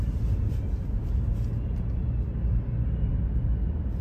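A vehicle's engine and road noise heard from inside the cabin while driving at low speed: a steady low hum with no distinct events.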